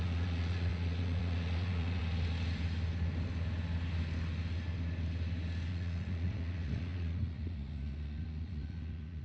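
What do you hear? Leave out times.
Self-propelled tracked rice-straw baling machine running steadily as it rolls up straw into round bales.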